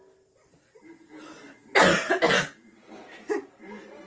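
A person coughing: two loud, harsh coughs about half a second apart, then a shorter one near the end.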